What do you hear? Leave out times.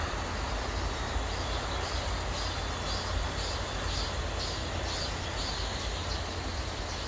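Cicadas calling in a dense, steady chorus.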